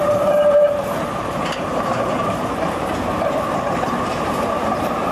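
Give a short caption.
Street tram running on rail, a steady rumble with a steady high tone on top.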